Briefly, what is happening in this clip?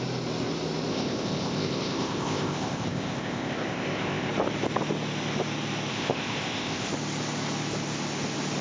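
Inboard engine of a 1990 Malibu Skier ski boat running under way.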